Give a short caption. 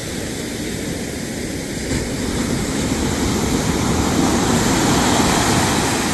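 Ocean surf breaking and washing up over a sandy beach.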